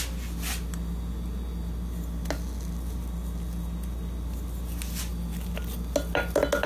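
A plastic measuring spoon knocking and scraping against a glass blender jar to drain maple syrup off it: a quick run of sharp clicks and taps starting about six seconds in, after a few seconds of faint low hum with only a few soft clicks.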